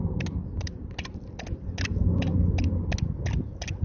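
Quick, irregular light taps, about three or four a second, of a rock hammer striking a thin stake to drive it into a rocky bottom, over a steady low rumble.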